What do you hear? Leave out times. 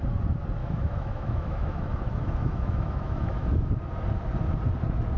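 Wind buffeting the microphone while riding a bicycle, a steady heavy rumble. Underneath it, a faint whine slowly rises in pitch.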